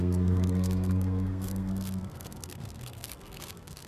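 An engine hums steadily and cuts out about two seconds in, with light crackling over it.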